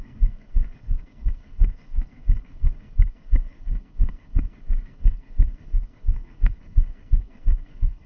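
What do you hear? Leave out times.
Running footfalls jolting a body-worn action camera.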